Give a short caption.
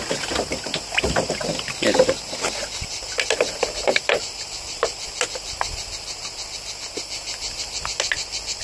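Water being poured into a plastic backpack sprayer tank, splashing and gurgling.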